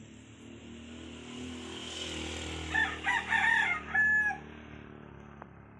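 A rooster crows once about halfway through, a stepped call that ends on a held note. Under it a low rumble swells and fades away.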